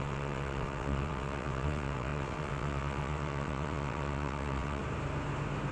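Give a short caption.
Machinery running steadily with a constant low hum.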